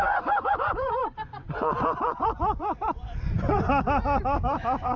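Excited high-pitched laughing and squealing, a rapid run of short rising-and-falling cries, with wind rumbling on the microphone.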